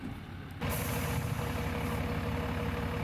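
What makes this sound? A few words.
vehicle engine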